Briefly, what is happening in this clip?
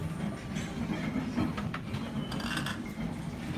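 Busy buffet dining room din: a steady low hubbub of many voices with a few light clinks of dishes or utensils.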